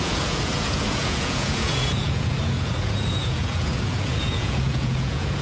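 Heavy rain hissing over road traffic. About one and a half seconds in, the hiss drops away abruptly, leaving mostly the steady low rumble of traffic on a wet road.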